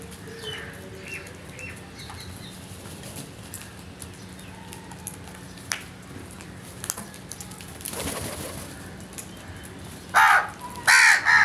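House crows cawing: three loud, harsh caws in quick succession near the end, with a rush of wingbeats about eight seconds in.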